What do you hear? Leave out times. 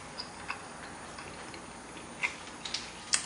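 Knife and fork clicking and scraping against a foil-lined sheet pan while cutting small pieces off grilled burger patties: a scatter of light clicks.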